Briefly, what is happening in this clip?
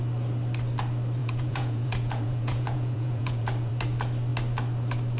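Keys of a computer keyboard being typed in short, irregular runs of clicks, over a steady low hum.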